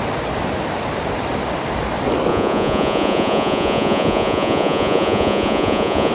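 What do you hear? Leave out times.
Steady rush of a fast-flowing river.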